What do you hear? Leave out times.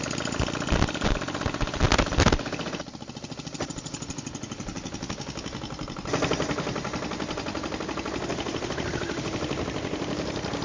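Homemade go-kart running, its motor giving a rapid rattling pulse.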